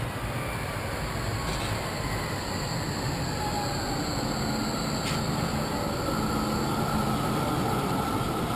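A tram running at the stop, rumbling steadily, its motor whine slowly falling in pitch as the rumble grows louder. Two short clicks, about one and a half and five and a half seconds in.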